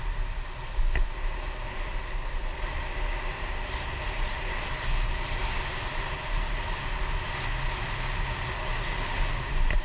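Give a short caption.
Wind buffeting a helmet-mounted GoPro camera while cycling, with road noise from the bicycle tyres: a steady heavy rumble with a few louder gusts and a faint steady high tone through it.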